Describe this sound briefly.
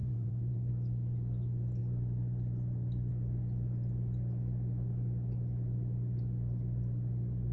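Steady low electrical hum of running aquarium equipment such as a pump.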